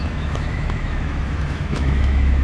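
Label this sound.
hum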